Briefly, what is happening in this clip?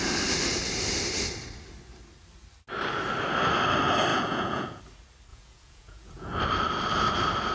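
A person breathing slowly through the nose.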